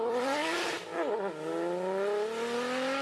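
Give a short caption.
Turbocharged car engine revved again and again, with a high turbo whistle rising and falling with each rev.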